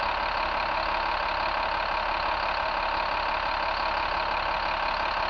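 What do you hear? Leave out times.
2012 International MaxxForce DT inline-six turbo diesel idling steadily, heard up close with the hood open.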